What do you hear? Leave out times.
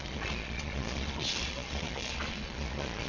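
Passenger train of the 12128 Pune–CSMT Intercity Express rolling along, its wheels clattering over rail joints above a steady rumble, with many short clicks throughout.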